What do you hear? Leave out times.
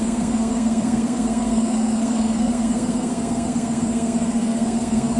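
Steady low machine hum: one constant tone with fainter higher tones over it, holding the same level throughout.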